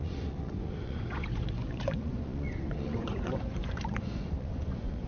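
Shallow seawater sloshing and splashing around the legs of someone wading, with scattered small splashes over a steady low water rumble.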